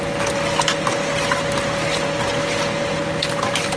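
A spoon stirring thick chili in a metal cooking pot: wet squelching of the mixture with scattered clicks and scrapes of the spoon against the pot, a couple of sharper ones a little past three seconds in. A steady hum runs underneath.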